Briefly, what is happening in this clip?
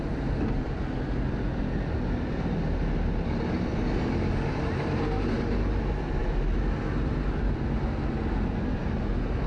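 Road traffic running close by.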